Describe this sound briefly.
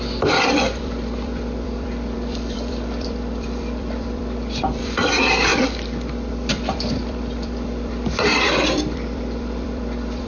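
Kitchen knife knocking and scraping on a wooden cutting board at irregular intervals.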